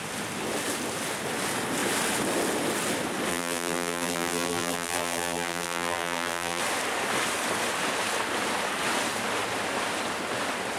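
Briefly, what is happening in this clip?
Water rushing along the hull of a moving motorboat, with wind buffeting the microphone.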